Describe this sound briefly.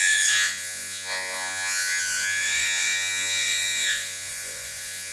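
Nursing puppies whining in high, thin squeals.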